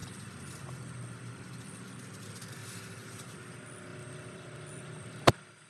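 Low, steady rumble like a motor vehicle running nearby, ended about five and a half seconds in by a single sharp click, after which only a faint hum remains.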